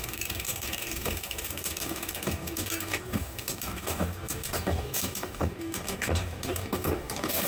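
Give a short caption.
Mountain bike drivetrain turning on a repair stand: the chain runs over the rear cassette with many irregular sharp clicks from the derailleur, chain and hub ratchet as the gears are worked, over a steady low hum.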